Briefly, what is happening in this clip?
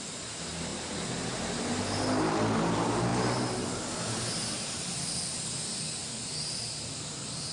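Small L6036 quadcopter's motors and propellers buzzing in flight, a high whine that wavers in pitch as the throttle changes.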